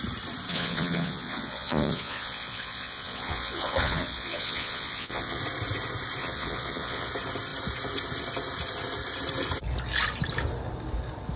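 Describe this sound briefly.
Kitchen tap running into a bowl in a stainless steel sink while raw chicken pieces are rinsed and rubbed by hand, with a few knocks along the way.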